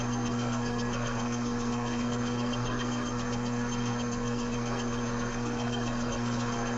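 Steady low electrical hum with faint hiss under it, and a couple of tiny soft ticks: quiet room tone picked up by the microphone.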